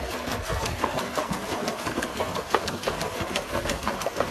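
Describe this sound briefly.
A small motor running steadily with water churning and bubbling in a plastic tub whipped into foam.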